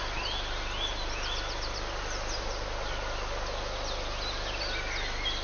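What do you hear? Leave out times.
Small birds singing in the riverside trees: repeated trills and quick runs of short falling notes from several birds, over a steady low hum.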